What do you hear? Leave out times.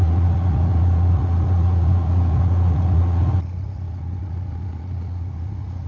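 Domestic cat purring steadily close to the microphone while being petted, a continuous low rumble with a faint steady tone alongside.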